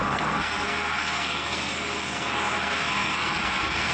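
Steady drone of running machinery with a faint hum in it, cutting off suddenly near the end.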